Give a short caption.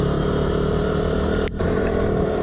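KTM Duke 200's single-cylinder engine running steadily while riding.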